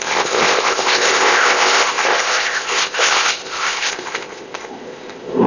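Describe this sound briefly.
Paper napkin and wrapping paper being crumpled up by hand.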